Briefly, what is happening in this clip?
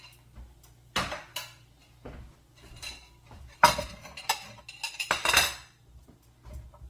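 Dishes and metal cutlery clattering and clinking in several short bursts, with a faint low hum underneath.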